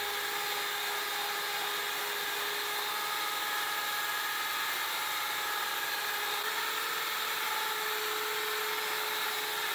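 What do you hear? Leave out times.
Electric hand mixer running at high speed, its beaters whipping egg whites and sugar into a meringue toward soft peaks.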